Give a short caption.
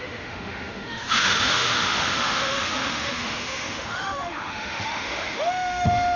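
Pneumatic drop-tower ride releasing compressed air.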